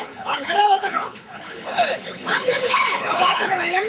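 Speech only: lively spoken stage dialogue between two performers, one voice high-pitched.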